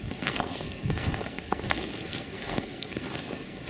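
Footsteps on packed snow: a person walking, each step a short irregular crunch.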